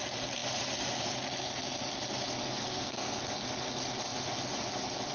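T-bone steak and onion slices sizzling steadily in a hot pan, with a few small pops of spitting fat.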